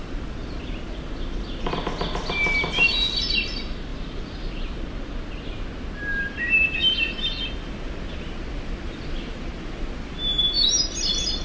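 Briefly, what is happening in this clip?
A songbird singing in a wilderness field recording.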